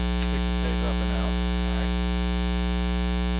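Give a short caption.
Steady 60 Hz mains hum with a stack of buzzing overtones: ground-loop noise induced into the recording by running the camera from its AC adapter.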